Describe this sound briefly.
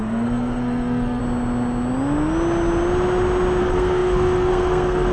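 Brushless outrunner electric motor and propeller of an RC Cessna 182 model, heard from an onboard camera.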